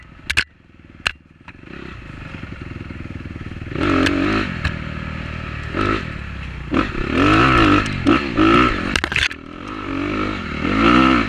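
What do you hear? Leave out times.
Dirt bike engine revving up and down over and over as it is ridden along a rough trail, the throttle opening and closing.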